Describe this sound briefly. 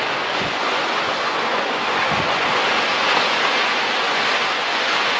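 Steady rushing wash of ocean surf on the beach, mixed with wind on the microphone.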